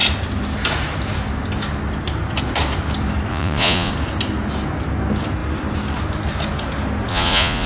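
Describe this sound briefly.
Scattered light clicks and ticks of wires and plastic being handled at a breaker panel's green earth terminal block, as earth conductors are pushed into it, over a steady low hum.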